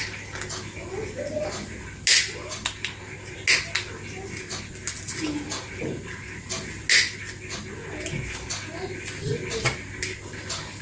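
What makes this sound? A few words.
pliers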